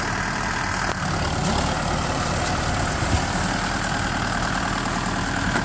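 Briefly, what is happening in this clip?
Kubota tractor's diesel engine running steadily while the tractor sits stuck, its wheels sunk deep in mud.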